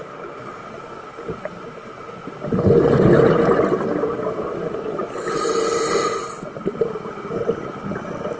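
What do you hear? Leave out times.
Scuba diver breathing through a regulator underwater.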